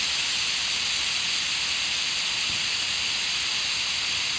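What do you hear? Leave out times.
Garden hose spraying water onto a lawn: a steady, even hiss of water.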